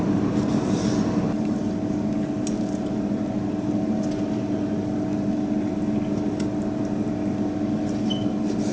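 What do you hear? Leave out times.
Steady machine hum of kitchen equipment, with a few faint clicks of a knife against a plastic cutting board as mackerel fillets are trimmed.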